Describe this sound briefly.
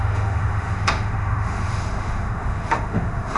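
A few sharp, irregularly spaced metallic clicks and taps as hand tools and engine parts are handled on an old motorcycle engine, over a steady low hum.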